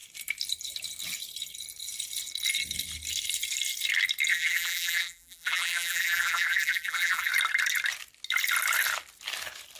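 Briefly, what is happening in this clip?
Small crinkles and clicks of a plastic water squishy being handled.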